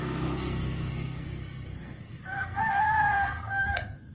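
A rooster crowing once, about two and a half seconds in, in one call lasting about a second and a half. A low rumble before it fades out.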